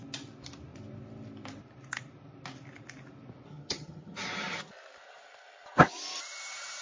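Phone parts being handled: a run of light clicks and taps, then a short hiss. About six seconds in comes a loud sharp click, followed by a steady hiss that stops abruptly.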